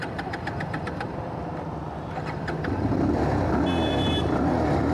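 Bajaj Pulsar 220F's single-cylinder engine idling, then revved as the motorcycle pulls away about three seconds in. A brief high beep near the end.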